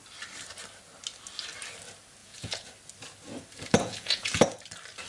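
Spatula working beaten egg into a stiff dough in a stainless steel bowl: faint scraping at first, then from about halfway an irregular run of knocks as the spatula presses and strikes against the bowl.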